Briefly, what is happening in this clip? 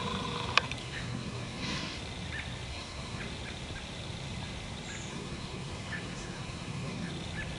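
Outdoor woodland background with scattered short, sharp bird calls over a steady hiss.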